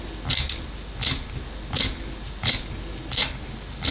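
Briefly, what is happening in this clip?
Wooden pencil being turned in a small handheld plastic pencil sharpener.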